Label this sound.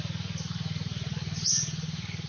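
bird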